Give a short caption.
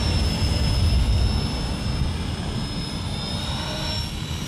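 Walkera V450D03 electric RC helicopter in flight.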